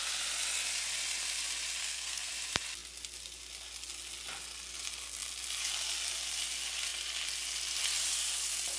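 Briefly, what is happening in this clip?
Hot taco filling of ground beef, rice, black beans and corn sizzling in a pan while it is scooped out with a utensil, with a steady hiss and a couple of sharp clicks.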